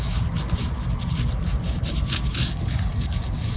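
A Chinese painting brush rubbing and scratching across paper in many short, quick strokes as the tree trunk is painted. A low, steady hum runs underneath.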